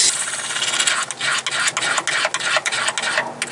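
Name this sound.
sharpening stone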